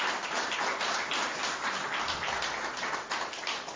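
Audience applauding, many hands clapping at once in a steady wash of claps.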